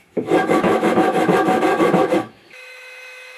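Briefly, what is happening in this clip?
Loud rough rubbing of wood against wood or an abrasive, like sanding or rasping, in two long stretches.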